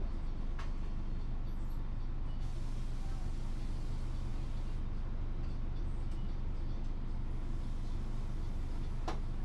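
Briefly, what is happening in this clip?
Cabin sound of a 2004 Gillig Advantage transit bus under way.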